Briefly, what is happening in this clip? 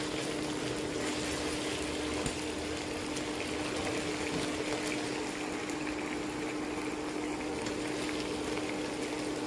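Chicken pieces frying in hot olive oil in a nonstick pan: a steady crackling sizzle, with a few light clicks and a steady hum underneath.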